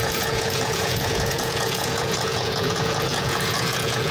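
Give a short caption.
Coin-operated fruit slot machine counting a 108-credit win into its credit total: a rapid, even ticking over a steady tone, running without a break.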